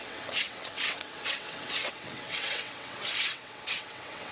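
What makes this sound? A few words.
rake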